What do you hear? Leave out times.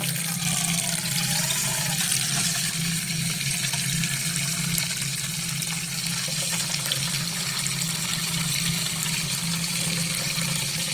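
A water tap running steadily, filling a container with water.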